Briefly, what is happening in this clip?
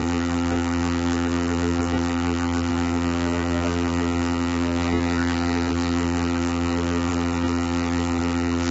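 Steady electric hum of aquarium equipment, a pump or filter, with a faint hiss of moving water and no change in level.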